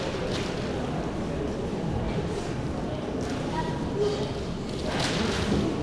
Aalst, België - Utopia library
The great and beautiful Utopia library. It is intended as a meeting place, so silence is not required.